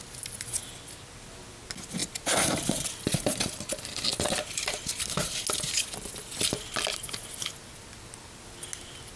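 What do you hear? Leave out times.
Hands working corrugated cardboard parts.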